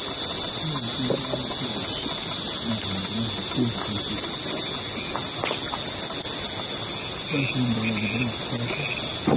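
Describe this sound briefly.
Night insect chorus, a steady high-pitched drone.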